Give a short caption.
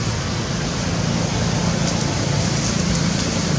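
Steady outdoor background noise.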